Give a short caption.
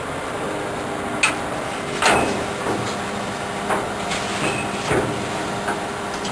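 Irregular knocks and bangs over steady background noise with a faint low hum.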